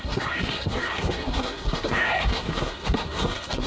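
A person running on grass, heard as a quick irregular run of footfalls through a body-worn microphone, with shouts from players in the distance.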